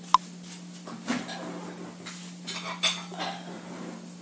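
Light clicks and knocks of kitchen things being handled on the countertop, over a steady low hum. A sharp click about a third of a second in is the loudest sound.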